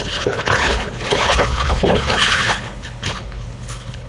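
Rustling and rubbing of a sheet of folded heavy card paper being handled and flattened on a cutting mat, with a few small taps. The rustle dies down about three seconds in.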